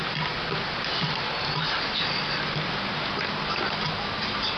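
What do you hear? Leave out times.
A cat pawing and tugging at clothes on a shelf.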